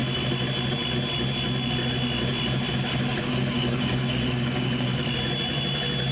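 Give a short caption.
Supercharged 306 ci V8 of a 1992 Ford Mustang foxbody (Boss 302 block, Vortech V2SQ blower) idling steadily, with a steady high whine riding over the low exhaust note.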